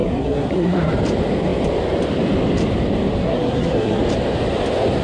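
Ocean surf breaking and washing over rocks, a steady rushing noise, with wind on the microphone.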